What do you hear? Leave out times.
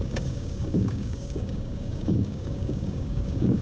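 Car moving on wet streets in heavy rain, heard from inside the cabin: a steady low rumble of engine, tyres and rain on the car.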